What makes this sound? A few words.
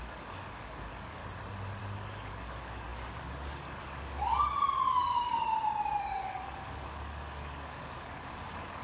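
siren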